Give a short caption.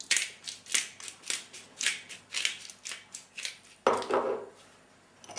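Small hand pepper grinder twisted over a pan.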